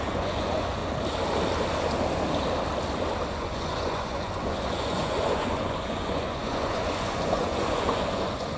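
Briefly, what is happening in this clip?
Small waves washing onto a shingle beach: a steady wash of water that swells and eases.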